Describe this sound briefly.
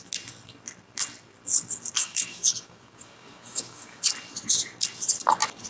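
Small carving knife slicing into a raw red radish: short, crisp crunching and snapping sounds in irregular clusters as the blade cuts through the firm flesh and pares off thin pieces of red skin.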